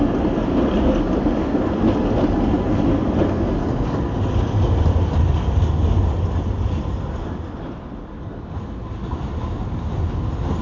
leipzig lindenau, demmeringstraße, genau vor dem d21
die kreuzung vor dem d21 in der demmeringstraße um die mittagszeit. autos, straßenbahnen, radfahrer als urbane tongeber.
Leipzig, Deutschland, 1 September 2011